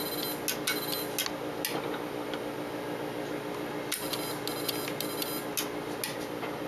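Irregular clicking as Morse code (CW) is keyed through a transceiver and linear amplifier, the clicks coming in short groups, over a steady low hum.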